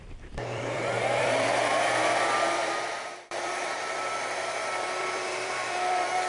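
Router on a Pantorouter, fitted with a 3/4-inch cove bit and dust extraction, starting up with a rising whine and then running steadily. The sound drops out for an instant about halfway through.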